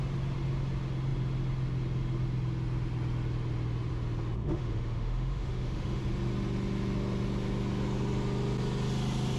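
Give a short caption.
Supercharged 5.4-litre V8 of a 1999 Mustang GT, heard from inside the cabin.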